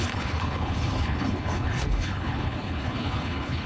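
Glove box lid shut with one sharp thump about two seconds in, with a few light clicks before it, over a steady low rumble in the car's cabin.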